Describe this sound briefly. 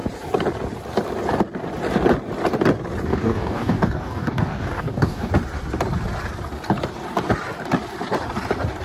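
Alpine slide sled running down its trough track, with a continuous rough rumble and rattle of the sled on the track and wind on the microphone.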